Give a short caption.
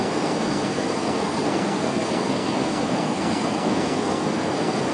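Steady, loud machinery and air noise of a factory paint-shop hall.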